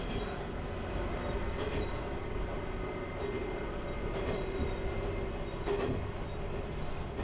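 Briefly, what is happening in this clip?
Single-car diesel railcar running along single track, heard from inside the car: a steady engine drone and rumble, with the wheels clicking over rail joints.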